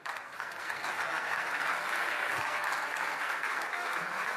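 Audience applauding, starting a moment in, swelling over the first second and then holding steady.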